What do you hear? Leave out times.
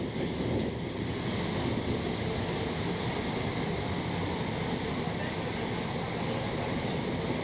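A Montreal Metro MR-63 rubber-tyred subway car running through the tunnel at speed, heard from inside the car as a loud, steady rumble and rush of running noise.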